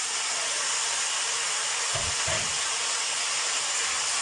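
Vegetables frying in oil in a cast-iron kazan, a steady sizzle as freshly added chopped tomatoes are stirred in with a wooden spoon. Two dull knocks come close together about two seconds in.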